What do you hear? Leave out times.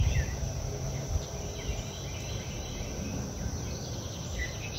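Outdoor ambience: a steady high-pitched insect drone.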